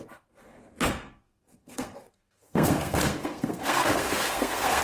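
A folding knife slitting the tape on a cardboard box: a few short cuts and taps, one louder knock about half a second in. About two and a half seconds in, a cardboard box slides out of its outer cardboard box with a continuous scraping rustle.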